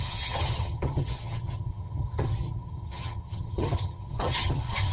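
Golf balls rolling under a 750 lb Browning gun safe as it is pushed across concrete: a steady low rumble with scattered sharp clicks as the balls knock on the floor and against each other. The sound cuts off suddenly near the end.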